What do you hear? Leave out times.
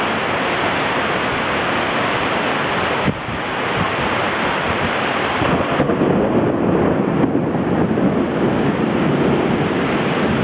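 Heavy rain falling steadily.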